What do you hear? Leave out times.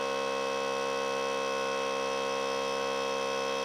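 Harbor Freight Central Pneumatic 3-gallon oil-free hot dog air compressor running on power from a 410-watt inverter: a loud, steady motor-and-pump drone with a strong buzzing whine.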